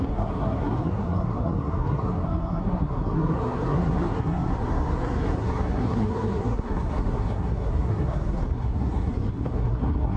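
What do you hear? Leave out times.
A boat's engine running hard as the craft skims across lake ice.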